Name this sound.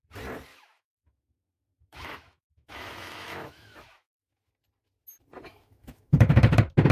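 power drill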